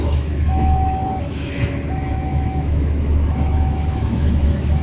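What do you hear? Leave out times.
Railway level-crossing warning alarm sounding a repeating high-low two-tone chime while a passenger train passes over the crossing.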